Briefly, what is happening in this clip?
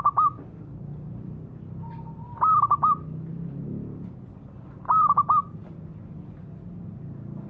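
Zebra dove (perkutut) calling.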